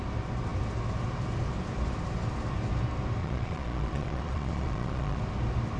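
Monarch 10EE lathe running with a steady, unchanging low hum.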